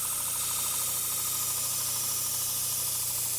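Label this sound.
belt sander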